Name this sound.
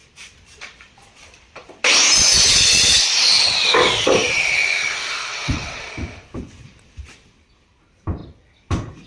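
power saw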